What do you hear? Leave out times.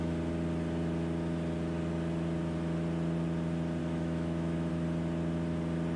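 Engine of a Genie S65 telescopic boom lift running under hydraulic load as the boom is raised and extended.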